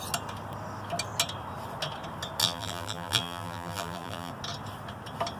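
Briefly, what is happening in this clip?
Irregular light metallic clicks and taps, a few at a time, from a two-stroke engine being turned over slowly by hand with its new cylinder held on loosely snugged bolts, and from a driver being set on the cylinder bolts.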